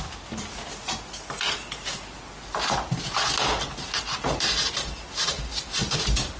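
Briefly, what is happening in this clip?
Laminate floor planks being slid into place and pressed together: irregular wooden knocks and clicks with short scraping sounds of board against board.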